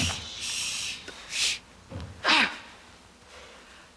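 A woman gasping in exaggerated rapture: a few short, breathy intakes of breath, then a louder gasp with a sliding pitch about two and a half seconds in.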